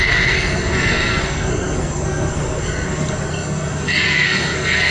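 Harsh, raspy bird calls in two pairs, one pair at the start and another about four seconds in, over a steady wild background.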